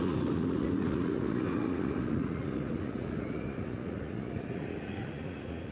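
A low, noisy rumble that swells about a second in and then slowly fades.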